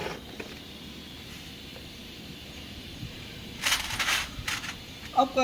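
Small steel parts of a Honda Wave S110 motorcycle clutch clinking as they are handled and a washer is fitted onto the clutch shaft, with a short burst of metallic rattling about three and a half seconds in.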